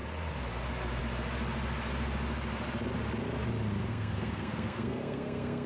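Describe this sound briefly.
Heavy diesel trucks and other road traffic passing close by, with a deep engine rumble.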